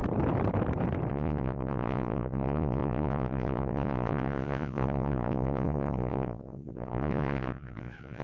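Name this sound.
wind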